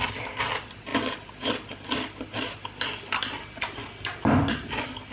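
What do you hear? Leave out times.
Crunchy breakfast cereal in milk being chewed.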